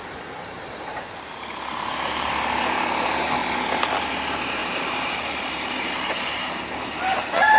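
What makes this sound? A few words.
rooster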